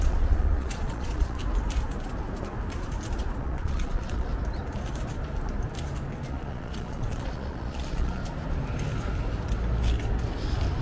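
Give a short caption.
Pigeons cooing against a steady low rumble.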